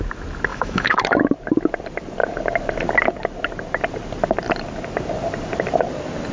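Muffled underwater sound heard through a submerged camera: water moving, with many scattered sharp clicks and crackles and a louder rush of water about a second in, over a faint steady hum.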